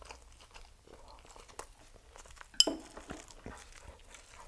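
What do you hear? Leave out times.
A person chewing a mouthful of rice close to the microphone: soft wet mouth clicks and small crunches.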